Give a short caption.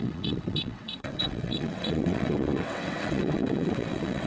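Rice combine harvester's engine running steadily.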